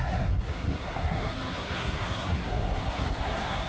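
Rough sea surging and breaking against a concrete seawall, with wind buffeting the microphone.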